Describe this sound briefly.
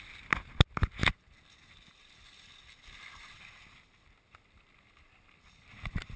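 Mountain bike riding down a rocky, wet trail: tyres crunching over loose stones and the bike rattling.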